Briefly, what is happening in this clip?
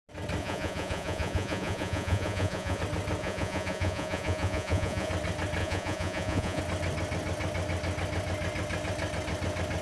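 A fishing boat's engine running steadily at a constant speed with a fast, even pulse and a strong low hum.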